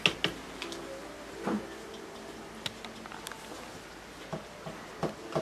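Quick taps and dabs of a paintbrush on stretched canvas as oil paint is stippled on in short grass strokes: a quick run of taps in the first half-second, then a few scattered ones near the end.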